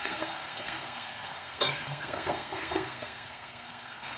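Potatoes and ridge gourd sizzling in oil in a kadai while a metal spatula scrapes and knocks against the pan as they are stirred, with one sharp clank about two seconds in.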